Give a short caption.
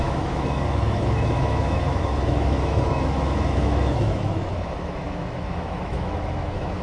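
Komatsu hydraulic excavator's diesel engine and hydraulics running under load as the machine swings a full bucket of earth.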